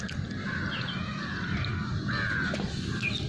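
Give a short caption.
Crows cawing over and over in harsh, repeated calls, with short high bird chirps among them.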